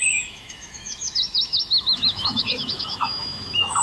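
Birds singing among the trees: a quick run of repeated short chirps in the middle, with a few sharp high calls near the start and end.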